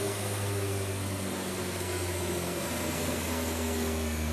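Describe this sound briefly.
Mitsubishi Lancer Evolution X's turbocharged four-cylinder running on a chassis dynamometer, its pitch falling slowly in steps as engine and rollers wind down, with a high whine gliding down alongside.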